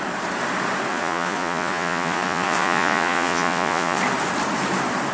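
Steady rain with wind, an even hiss that grows slightly louder about halfway through.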